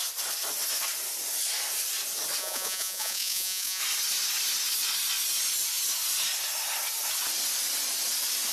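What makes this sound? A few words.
steam cleaner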